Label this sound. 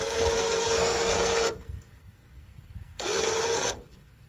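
winch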